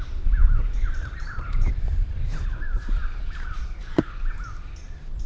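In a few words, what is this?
bird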